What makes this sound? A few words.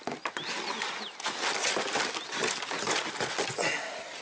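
bird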